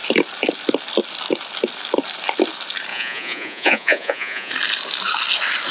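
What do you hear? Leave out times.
Pad see ew noodles with chicken, egg and choy sum sizzling in a hot pan while being stir-fried.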